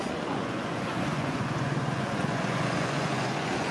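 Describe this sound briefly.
A passing motor vehicle.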